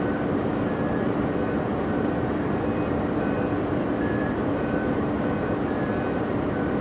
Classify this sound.
Soundscapes > Urban